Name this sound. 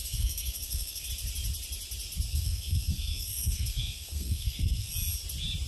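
insects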